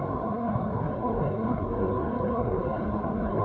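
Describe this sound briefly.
Wind rushing over the camera microphone and tyre rumble from a road bicycle rolling along asphalt, with a steady high hum underneath.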